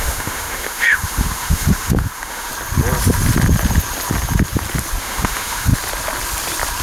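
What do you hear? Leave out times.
A horse moving at a steady gait through tall grass: irregular dull hoof thumps and grass rustle, with wind buffeting the rider-held microphone.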